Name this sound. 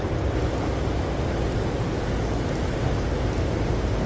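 ambient noise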